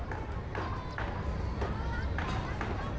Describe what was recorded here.
This recording is made from a rooftop in Pakuriya, a neighbourhood very close to Dhaka international airport. You get to hear the overhead airplanes from very close.